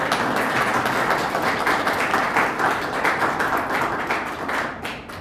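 Audience applauding: dense clapping that dies away near the end.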